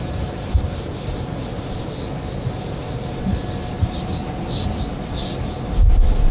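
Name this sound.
whiteboard eraser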